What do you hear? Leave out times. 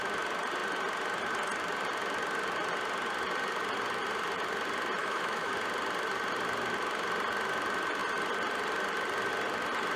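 Film projector running: a steady mechanical whir with a constant high whine, unchanging throughout.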